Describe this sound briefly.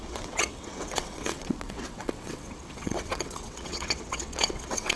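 A person chewing sushi rolls close to the microphone: many small, irregular wet clicks and smacks of the mouth.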